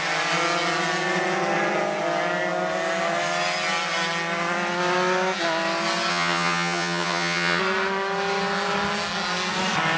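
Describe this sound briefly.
A pack of 125 cc underbone race motorcycles running hard, several engines at once. Their notes repeatedly climb and drop as the riders accelerate, shift and brake through the corners, over a steady low drone.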